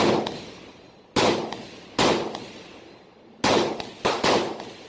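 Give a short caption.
FN SCAR 16S semi-automatic rifle firing 5.56 mm rounds: dozens of sharp shots at an uneven pace, often two or three in quick succession.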